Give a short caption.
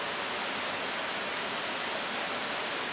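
Tirathgarh Waterfall's two streams plunging into the rock pool: a steady, even rush of falling water.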